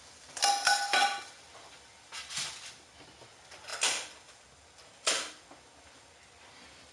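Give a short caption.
A metal frying pan and spatula clanking: a series of separate knocks and taps, some with a short metallic ring.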